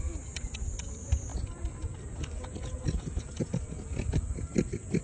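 A macaque chewing corn kernels off the cob: a run of quick, irregular crunching clicks, thickest in the second half.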